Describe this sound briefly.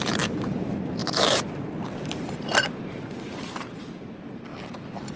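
A fabric roll of metal tent pegs being handled and unrolled on gravel: scattered crunches and scrapes of stones, with the odd light clink of the metal pegs. A steady low rumble runs underneath.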